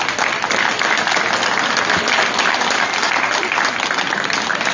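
Crowd of spectators clapping and applauding steadily, a dense patter of many hands.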